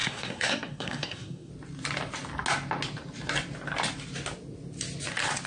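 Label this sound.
packet crinkling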